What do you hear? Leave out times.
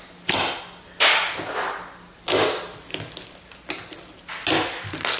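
Clear purple slime packed with melamine-sponge cubes being squeezed and kneaded by hand.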